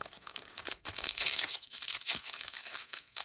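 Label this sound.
card pack wrapper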